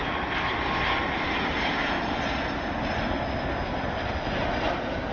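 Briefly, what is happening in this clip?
Boeing 757-200's Rolls-Royce RB211-535 turbofans on landing approach passing by, a loud jet rush with a whining tone that drops in pitch as the airliner goes past.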